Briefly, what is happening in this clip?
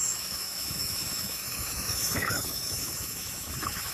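Steady wind and sea noise on a boat offshore: wind on the microphone and chop washing along the hull.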